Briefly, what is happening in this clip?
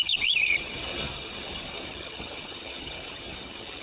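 Male blue rock thrush singing.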